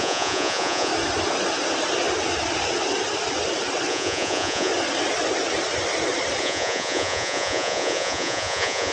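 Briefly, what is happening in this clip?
Steady rush of turbulent water at a waterfall, an even noise that does not change.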